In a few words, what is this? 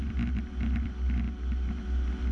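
tractor engine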